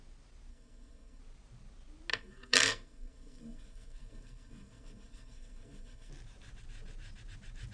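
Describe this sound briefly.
Steel wool rubbing a small brass lighter part in quick short strokes: a fine scratching that runs in two stretches with a brief pause between them. Two sharp clicks come before it.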